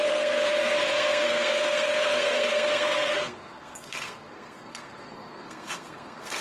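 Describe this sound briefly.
Small milling machine's spindle motor running with a steady whine while drilling a bar held in the vise.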